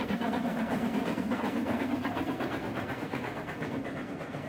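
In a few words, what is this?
steam train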